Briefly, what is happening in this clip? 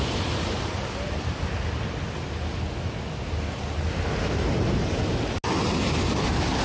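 Steady rushing noise of wind buffeting the microphone, over water pouring out of water-slide outlets into the splash pool.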